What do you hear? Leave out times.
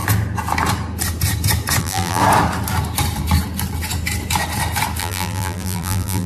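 Dry paintbrush bristles scrubbing caked dirt and rust off a metal mini air blower's housing in quick repeated strokes.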